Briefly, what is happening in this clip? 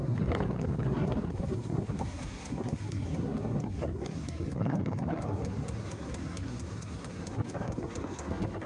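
Fishing boat's engine running steadily, with a fast, even chugging beat.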